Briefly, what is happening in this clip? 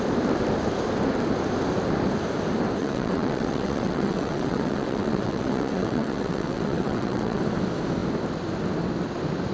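Steady rush of airflow and the EasyStar 2 RC plane's electric motor and propeller in flight, heard through the small onboard keychain camera's microphone.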